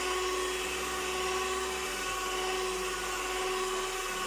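Electric hand mixer running steadily with its dough hooks churning a stiff bread dough: an even motor whine that holds one pitch.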